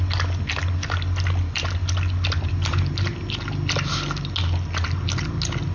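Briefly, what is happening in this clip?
A Shih Tzu lapping milk from a shallow plate: a rapid, unbroken run of small wet clicks and slurps from its tongue.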